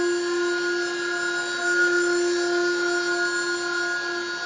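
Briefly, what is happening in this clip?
High-speed milling spindle of a CNC-converted benchtop lathe running with a steady, high-pitched whine while it cuts a turning wooden blank.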